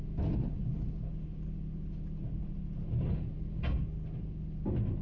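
Zoeller rear-loader refuse truck running with a steady low hum while its lifter tips and lowers a yellow plastic wheelie bin. Four knocks, the first about half a second in and three more near the end, as the bin knocks against the lifter and hopper.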